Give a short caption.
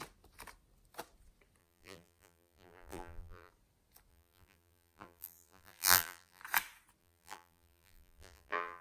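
Slime and soft clay squished, pulled and scraped out of a plastic container by hand: bunches of sticky clicks and crackles with quiet gaps between.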